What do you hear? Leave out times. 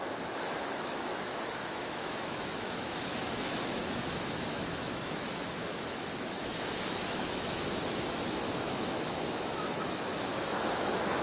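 Shallow brook running over a sandy bed.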